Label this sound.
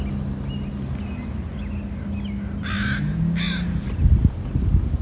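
bird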